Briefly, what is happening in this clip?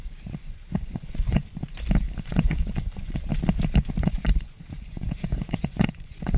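Mountain bike descending a rough dirt trail at speed: a steady low rumble of tyres on dirt with frequent sharp clatters and knocks as the bike rattles over roots and bumps.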